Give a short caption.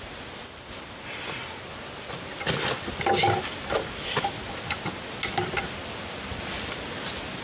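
Footsteps scuffing on rock and dry leaves, and a bundle of wooden sticks knocking together, as a man clambers down a rock face and sets the sticks down.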